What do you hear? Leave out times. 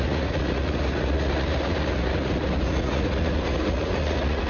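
Freight train cars rolling past at speed: a steady noise of steel wheels on rail from a long string of loaded hoppers, boxcars and tank cars.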